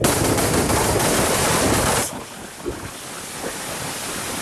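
Fireworks packed inside a burning effigy hissing as they spray sparks. A loud rush of hiss starts abruptly, drops to a quieter steady hiss about two seconds in, and a few faint pops come through it.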